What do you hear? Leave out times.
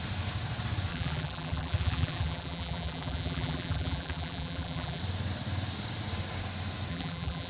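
Heavy truck's diesel engine running steadily.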